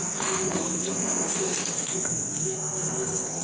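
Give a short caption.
Crickets trilling steadily at a high pitch, with faint soft taps and rustles of hands handling offering items.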